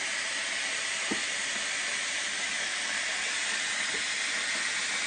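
Water running from a bathroom basin's lever tap as a steady hiss. Near the end the tap lever clunks shut and the running water stops suddenly.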